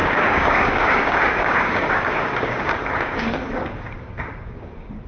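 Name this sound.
applause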